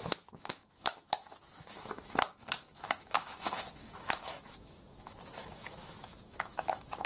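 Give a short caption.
A sheet of A4 paper being folded and creased by hand: crisp rustling and crinkling with many short, sharp crackles as the folds are pressed flat.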